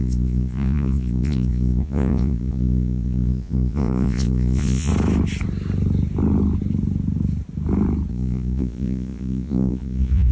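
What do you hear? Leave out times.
Orange-and-white Korean shorthair cat purring steadily.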